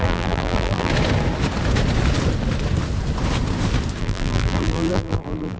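Heavy wind buffeting a microphone in a gale, a dense low rumble that is loudest at first and eases off. A voice comes in faintly near the end.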